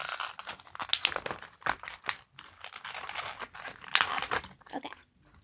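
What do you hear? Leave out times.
Plastic wrapper of a Tsum Tsum mystery pack crinkling and crackling as it is handled and torn open by hand.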